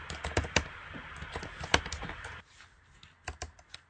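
Computer keyboard being typed on: quick, irregular key clicks over a steady hiss that drops out about two and a half seconds in, after which only a few clicks are left.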